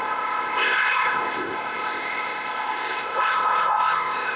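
Car horn honking: one honk about a second in, then two short honks near the end.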